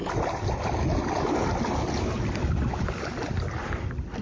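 Wind blowing on the microphone, with small waves washing against shore rocks.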